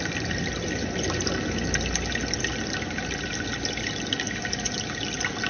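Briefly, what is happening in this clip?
Aquarium water bubbling and trickling from the tank's aeration: a steady fizz of many small bubble pops and splashes.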